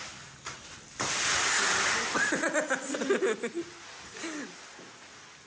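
Wheat grain pouring from a sack into a large galvanized metal storage drum. It makes a rushing hiss that starts about half a second in and lasts about two seconds.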